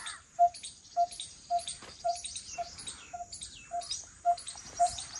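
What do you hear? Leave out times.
Birds calling in trees beside fields.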